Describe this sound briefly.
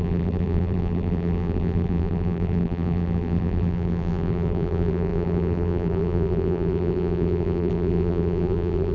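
Jet airliner heard from inside the cabin while taxiing: steady engine drone over a low rumble.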